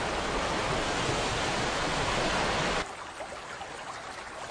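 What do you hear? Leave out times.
Ocean waves as a rushing sea-surf ambience, swelling and easing slowly.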